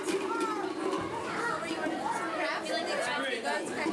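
Many children's voices chattering and calling out together, overlapping and indistinct, with a hall echo and a few light clicks among them.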